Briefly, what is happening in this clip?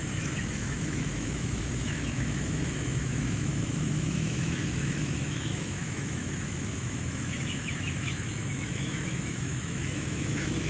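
Steady outdoor ambience: insects shrilling in a constant high-pitched drone over a low rumble.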